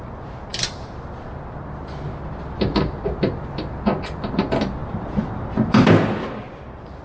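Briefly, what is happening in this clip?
Knocks and clicks of tools being handled against a wooden aircraft fuselage frame: a few clunks, a run of small clicks.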